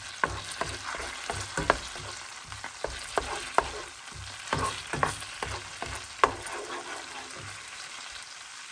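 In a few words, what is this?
frying garlic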